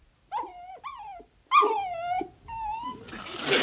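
A dog giving four short, high calls, each falling in pitch, then audience laughter rising near the end.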